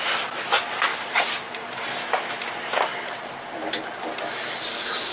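A few faint clicks and knocks of hands working valves on copper and brass pipework, then, about four and a half seconds in, a sudden steady hiss of cold water rushing through the valve and pipes as the supply is opened to flush the in-floor heating zone.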